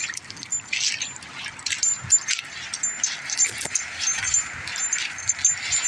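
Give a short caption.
Footsteps and the rustle of brush as someone walks through wet scrub.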